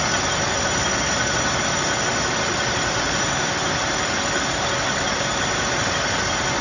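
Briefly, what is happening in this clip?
Engine lathe running steadily while turning a metal part, a continuous mechanical whir with several steady high-pitched whines from the headstock gearing.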